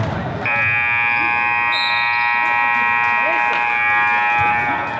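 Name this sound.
scoreboard horn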